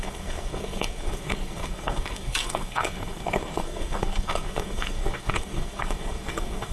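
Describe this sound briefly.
Close-miked chewing of sauced stir-fried pork skin (dwaeji-kkeopdegi): a steady run of small, irregular mouth clicks and smacks as the chewy skin is worked between the teeth.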